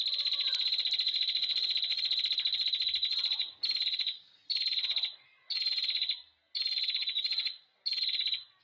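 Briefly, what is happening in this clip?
Female prinia (prenjak) giving its loud, high, buzzing trill (the 'ngetir' call).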